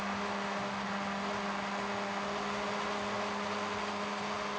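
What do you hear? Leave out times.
Electric mini chopper running steadily, its motor whirring as it grinds green olives with olive oil into a paste.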